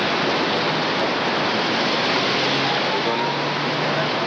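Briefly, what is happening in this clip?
Steady city street din of traffic in a busy square, heard on a camcorder microphone as an even rush.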